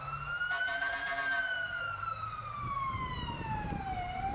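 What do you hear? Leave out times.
Fire appliance sirens.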